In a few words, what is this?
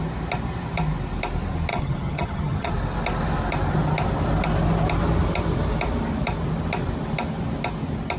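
solar toy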